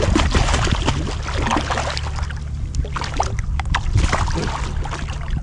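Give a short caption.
Tautog splashing and thrashing at the surface against a kayak's side as a hand reaches into the water to grab it, a run of irregular splashes under a steady low rumble.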